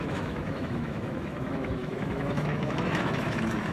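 Steady low rumble of airport terminal background noise, with faint indistinct voices in it.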